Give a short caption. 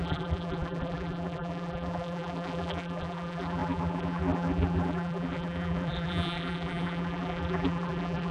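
Steady road traffic from motorbikes, scooters and cars passing.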